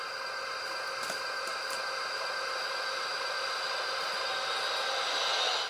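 Action-film trailer soundtrack playing through a TV: a steady rushing noise that grows slightly louder, then cuts off abruptly near the end.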